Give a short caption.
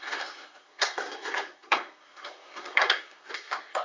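A screwdriver working screws out of a metal high bay light fixture's housing: irregular metallic clicks, clinks and short scrapes of the tool and fixture parts.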